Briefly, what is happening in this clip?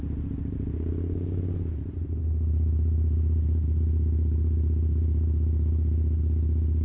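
Harley-Davidson V-Rod's liquid-cooled V-twin with a Vance & Hines exhaust.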